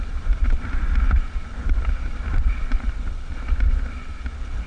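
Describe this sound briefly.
Wind buffeting the microphone of a camera moving down a stony dirt track. Under it runs a constant rumble and rattle from the ride over the rough ground, with a few sharp knocks.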